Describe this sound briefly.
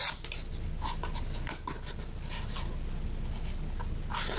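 Cardboard cosmetics box being handled and its tuck-in end flap opened by hand: scattered sharp clicks and rustles of paperboard.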